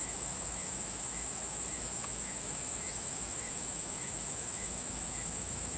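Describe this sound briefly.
Steady high-pitched drone of forest insects.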